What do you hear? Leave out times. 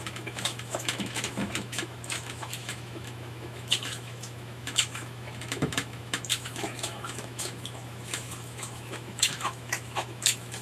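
A person eating by hand: irregular chewing and small mouth clicks and smacks, picked up close. A steady low hum runs underneath.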